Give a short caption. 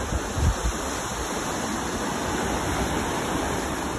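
Ocean surf breaking and washing on the beach, a steady rushing noise.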